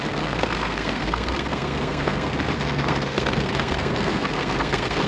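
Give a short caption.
Rain falling steadily on the roof of a Jeep, heard from inside the cabin as a dense patter of drops over the low, steady hum of the engine. The top is full of little cracks and holes, so water drips through into the cab.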